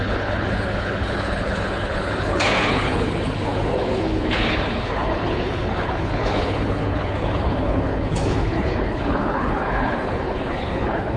Unterbilk, Düsseldorf, Deutschland - Düsseldorf, Landtag NRW, staircase
At a semicircular staircase inside the Landtag building. The sounds of the lunch preparations from the downhall cafeteria. Some steps up and down the stairs. A group of children.
This recording is part of the exhibition project - sonic states
soundmap nrw - sonic states, social ambiences, art places and topographic field recordings